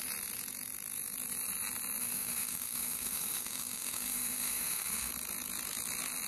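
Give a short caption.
MIG welding arc burning steadily on steel plate: an even hiss with a faint low hum under it, unbroken while the bead is laid.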